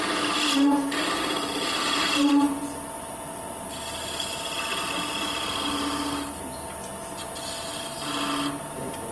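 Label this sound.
wood lathe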